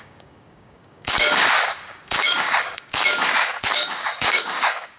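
Five single shots from a moderated CZ Scorpion .22 LR carbine, spaced a little under a second apart. Each shot is followed by a ringing metallic clang, like a steel target being hit.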